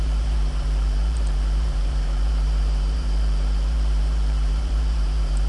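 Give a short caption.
Loud steady low hum with hiss, the background noise of a computer-recorded microphone channel with no one speaking.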